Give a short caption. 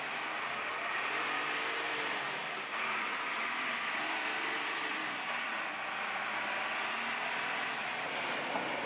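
Classic Mercedes-Benz LA 911 B truck driving along a road, its diesel engine running under steady road noise.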